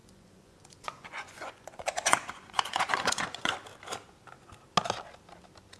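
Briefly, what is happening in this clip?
Handling of a cosmetics box and a Dior cushion compact case: a quiet flurry of small clicks, scrapes and cardboard rustles as the box is opened and the case slid out.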